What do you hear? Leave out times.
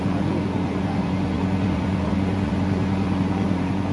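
Narrowboat's diesel engine running steadily under way: an even drone with several low hum tones that holds constant throughout.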